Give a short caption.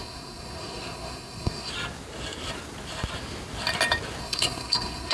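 Clinks and clatters of hard camp gear, metal or glass, being handled.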